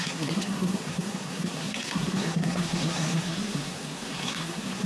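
Shallow river water sloshing and lapping, with a few light splashes, as a released sturgeon swims off.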